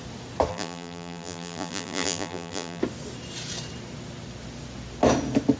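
Glass jars and small plant pots being handled and set down: a knock just over half a second in, a few faint clinks and rustles, then the loudest knock a little past five seconds, followed quickly by two lighter ones.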